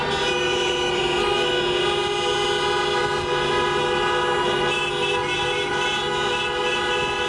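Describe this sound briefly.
Many car horns sounding at once, held and overlapping in a continuous chorus of steady tones at different pitches, with engine noise underneath: drivers honking in protest as they drive through a motorway toll plaza.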